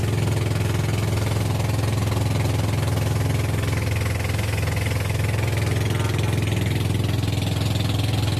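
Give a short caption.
Inboard engine of a motorized outrigger boat (bangka) running steadily at cruising speed, a constant low hum, with an even hiss of wind and water over it.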